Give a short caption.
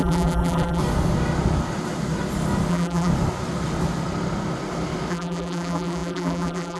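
Ride noise on a motorbike: the small engine running with wind and road noise.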